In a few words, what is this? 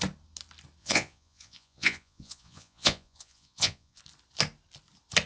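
slime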